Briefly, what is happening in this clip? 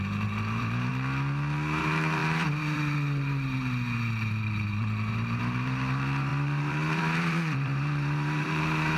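190cc single-cylinder four-stroke pit bike engine ridden hard on a race track, heard from a camera mounted on the bike.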